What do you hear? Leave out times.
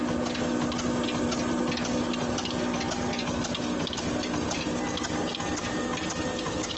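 Old black desi stationary engine of 26 hp, a diesel, running steadily under load and driving a chakki flour grinder through flat belts. The mix is a continuous mechanical din with a rapid ticking clatter and a steady hum.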